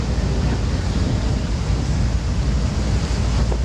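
Steady wind rumble on the microphone at the bow of a powerboat under way, with water rushing along the hull.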